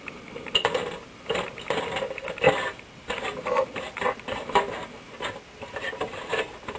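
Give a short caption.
Irregular light clicks and knocks.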